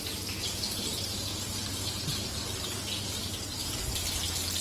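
Sliced onions and green chillies sizzling in hot oil in a wok: a steady hiss, with a low steady hum underneath.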